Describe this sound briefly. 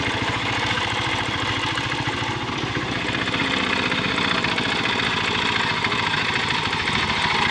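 Quick Capung Metal two-wheel hand tractor's small single-cylinder diesel engine running steadily under load while its cage wheels and harrow work through flooded paddy mud.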